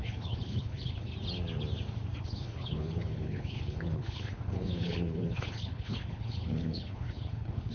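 Heeler-shepherd cross dogs play-wrestling, giving several short, wavering growls, the longest about five seconds in. Birds chirp in the background over a steady low hum.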